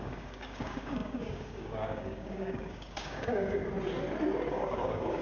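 Indistinct voices of people talking among themselves, with a single sharp click about three seconds in.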